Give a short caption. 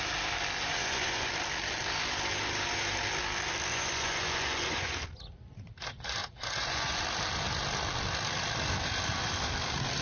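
Compact cordless reciprocating saw cutting through rusted metal rods.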